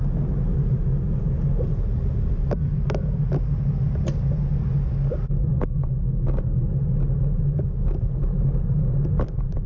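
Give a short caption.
Wind buffeting the microphone of a body-strapped GoPro on a moving road bicycle: a loud, steady low rumble, with scattered clicks and knocks.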